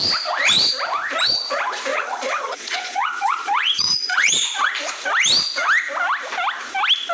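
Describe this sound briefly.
Guinea pigs wheeking: a continuous string of loud, high squeals that sweep upward in pitch, overlapping one another, with rapid short chattering squeaks in between. This is the call guinea pigs make to seek attention or food.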